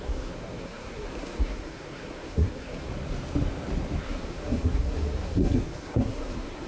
Recording from inside the old water mill at Husån rapids, Trehörningsjö. The mill is of the type called skvaltkvarn with horizontal millstones. The recordings starts just before the water stream is lead to the mill wheel, and then during the water is streaming and turning the millstone. Recording was made during the soundwalk on the World Listening Day, 18th july 2010.